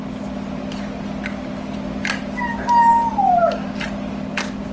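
A cat meows once, a call of about a second that holds its pitch and then falls, over a steady low hum. A few faint clicks are scattered around it.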